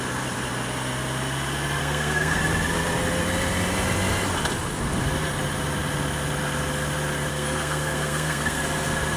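Motorcycle engine heard from on the bike while riding along at town speed, its note climbing slightly at first, breaking briefly about four and a half seconds in, then holding steady.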